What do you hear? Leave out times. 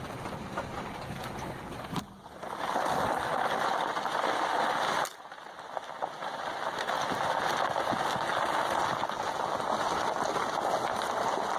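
Road noise of a Jeep Grand Cherokee WK2 rolling slowly along a dirt fire road: a steady rush of tyres on gravel and air.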